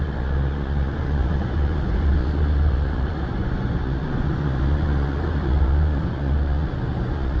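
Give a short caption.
Trains running at a station platform with a steady low engine rumble and hum.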